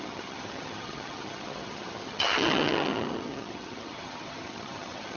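A metal baseball bat strikes a pitched ball about two and a half seconds in: a sudden ping with a high ring that fades within about a second. A steady hiss runs underneath.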